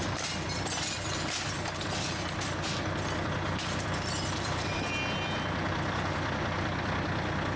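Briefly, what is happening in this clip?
Fire engine's diesel running steadily at high revs while pumping water to the hose lines.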